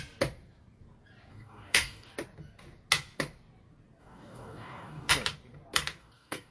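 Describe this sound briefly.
Xiangqi pieces clacking down on a wooden board and the chess clock's buttons being slapped in a fast game: a dozen or so sharp clicks, many in quick pairs, with short pauses between moves.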